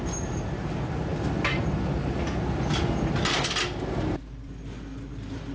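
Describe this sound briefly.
Freight wagons rolling through a railway shunting yard.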